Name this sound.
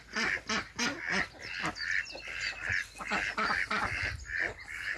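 duck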